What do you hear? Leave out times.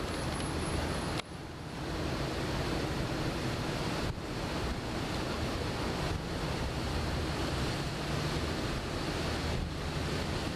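Strong wind blowing against the microphone: a steady rushing noise.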